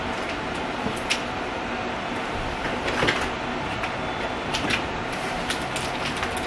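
A few scattered clicks and knocks of small objects being handled and rummaged through, loudest about three seconds in, over a steady hiss.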